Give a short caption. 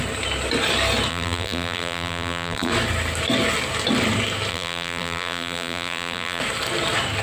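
Stir-fry of sliced luffa, long beans and tofu sizzling in a wok as it cooks through.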